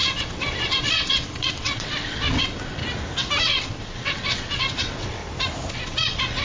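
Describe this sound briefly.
Rosy Bourke's parakeet pecking and crunching Cheerios threaded on a cage toy: a faint, steady run of quick little clicks and crackles.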